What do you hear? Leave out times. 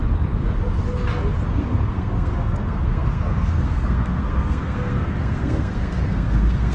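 Outdoor street ambience: a steady low rumble of nearby road traffic, with faint voices in the background.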